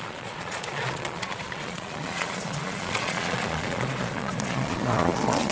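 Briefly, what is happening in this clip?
Toyota Carib wagon driving through snow-covered brush, its engine running while shrub branches scrape and crackle against the body. The sound grows louder as the car comes close and passes.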